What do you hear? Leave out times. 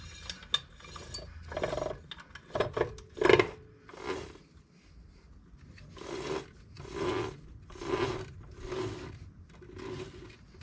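Tools at work refitting a Polaris RZR Pro XP's secondary clutch on its bolt.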